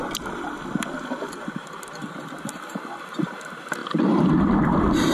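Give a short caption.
Diver's breathing heard underwater.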